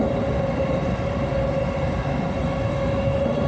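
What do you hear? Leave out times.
JR West 223-series electric train running on the rails, with steady running noise and a motor whine that climbs slowly in pitch as the train gathers speed.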